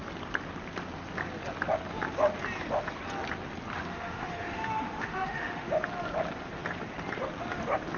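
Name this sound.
train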